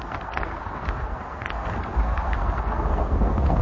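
Moving vehicle: a steady low rumble with wind buffeting the microphone and frequent small clicks and rattles, the rumble growing louder about two seconds in.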